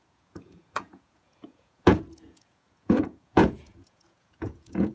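Footsteps crunching in snow, a step every half second or so, some heavier than others.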